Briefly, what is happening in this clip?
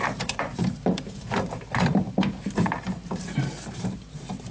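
A metal wrench clinking, knocking and scraping against the compression nut of a flexible hose and the copper pipe beside it, in an uneven run of clicks and rubs as it is fitted and worked to loosen the nut.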